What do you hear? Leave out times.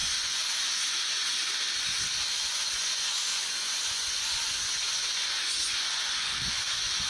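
Homemade sandblaster running: a steady hiss of compressed air and abrasive from the nozzle as it blasts rust off a metal plate.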